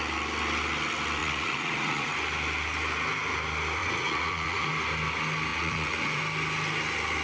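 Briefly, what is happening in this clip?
Fiat 480 tractors' diesel engines working hard under heavy load as they pull a fully laden sugarcane trolley.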